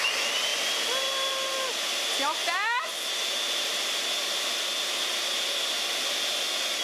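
Electric hand mixer running at speed, its whisk attachment spinning a cardboard tube that winds yarn: a loud, steady motor whine that starts suddenly just after the beginning and drops in pitch as the motor slows near the end.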